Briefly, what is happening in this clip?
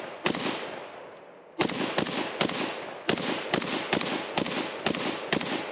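AK-pattern rifle firing rapid single shots, each with a short echoing tail.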